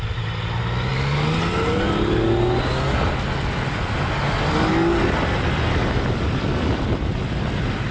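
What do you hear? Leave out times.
Yamaha XSR900's three-cylinder engine pulling hard under rider's throttle, its pitch climbing and dropping back several times as it revs up through the gears, over a steady rush of wind and road noise.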